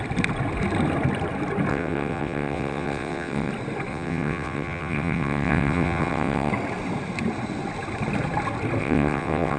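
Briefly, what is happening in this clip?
Muffled underwater noise heard through a sealed camera housing: a steady rumbling gurgle of water and scuba divers' exhaled regulator bubbles.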